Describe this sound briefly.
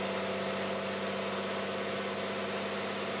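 Cummins diesel engine of a rollback truck pulling under load, heard inside the cab.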